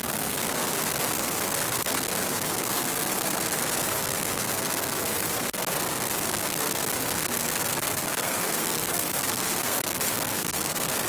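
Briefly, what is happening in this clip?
Helicopter cabin noise in flight: a loud, steady rush of engine and rotor noise heard from inside the cabin.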